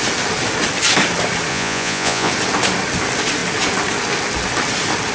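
Soy-and-sugar simmering broth bubbling gently in a saucepan of fish-paste balls, daikon and carrot: a steady soft crackle of small bubbles popping, with a couple of louder pops about half a second in.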